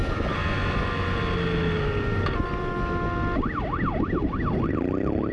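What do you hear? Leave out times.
Emergency-vehicle siren sounding in alternating and warbling tones over a car engine that revs up again and again as the vehicle accelerates hard through the gears.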